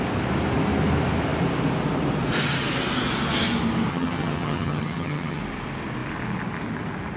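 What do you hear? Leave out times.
Street traffic with a tram running on in-street track, wheel and running noise mixed with car engines.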